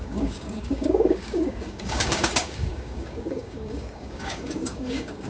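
Domestic pigeons cooing, a run of low wavering coos. A brief rustling or scraping noise about two seconds in, and a few light clicks near the end.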